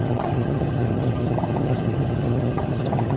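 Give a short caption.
Steady low mechanical hum with a few level tones in it, broken by scattered light clicks and ticks.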